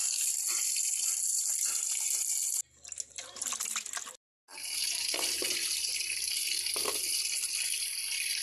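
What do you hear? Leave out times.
Kitchen tap water running into a steel pot to rinse cut squash and green chilies.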